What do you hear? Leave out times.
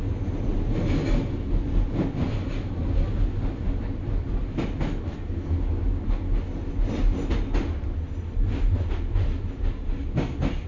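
JR East E127 series electric train rolling along, heard inside the car: a steady low rumble with the click of wheels over rail joints as it slows a little.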